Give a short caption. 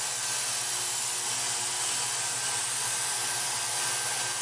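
Work Sharp Ken Onion Edition electric belt sharpener running with a steady high whine, a knife edge being ground against its moving abrasive belt with a continuous hiss.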